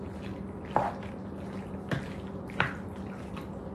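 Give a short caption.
Wooden spatula stirring pasta, chicken and broccoli in a large heavy pan.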